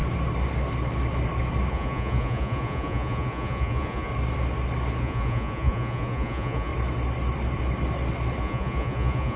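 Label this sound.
boat engine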